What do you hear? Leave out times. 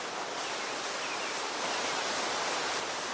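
River rapids rushing over boulders.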